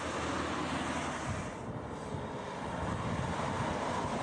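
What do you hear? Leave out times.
Cars driving on a road.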